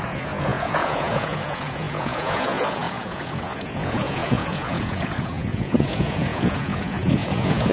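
Small waves lapping and washing over a stony lake shore, a steady rush of water with wind noise on the microphone.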